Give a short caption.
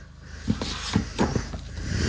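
A hardcover book being handled and opened by hand: its cover and pages rustling, with a few soft taps and knocks.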